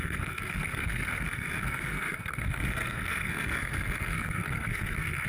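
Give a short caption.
Steady rushing noise of skiing heard through a ski-mounted GoPro: wind over the camera housing, with the hiss and low rumble of the skis running over snow.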